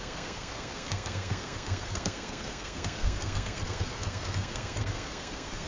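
Typing on a computer keyboard: irregular runs of keystroke clicks, starting about a second in and going on in bursts.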